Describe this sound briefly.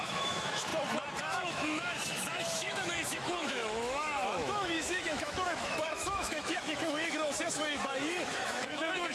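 A large arena crowd cheering and shouting after a knockout, with many voices overlapping in a continuous din and scattered sharp clicks.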